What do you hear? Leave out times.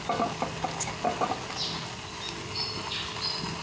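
Shredded pickled bamboo shoots being dropped by hand into a hot electric pot of fish and curry ingredients, with soft rustling and a few irregular sharp taps and clicks.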